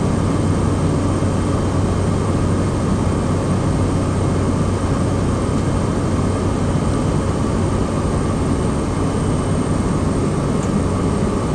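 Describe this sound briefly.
Cessna 208 Grand Caravan's PT6A turboprop engine and propeller running steadily in flight, heard loud from inside the cockpit: a dense rushing drone with a steady low hum and a thin high whine on top.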